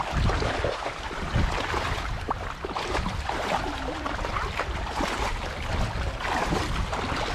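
Wind rumbling on the microphone over water sloshing and splashing.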